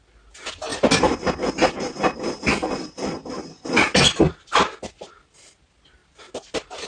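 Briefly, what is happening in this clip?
Gym equipment being handled.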